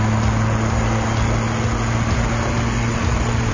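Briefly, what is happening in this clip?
Stock BMW 330ci's 3.0-litre straight-six under way on a race track, heard from inside the open-top cabin with wind rushing past.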